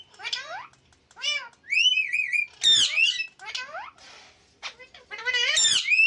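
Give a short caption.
Caged Alexandrine parakeets squawking in a rapid string of shrill, short calls that swoop up and down in pitch.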